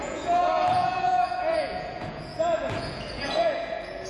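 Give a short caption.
Pickup basketball game on a gym floor: the ball dribbling with sharp bounces and sneakers squeaking in short chirps again and again.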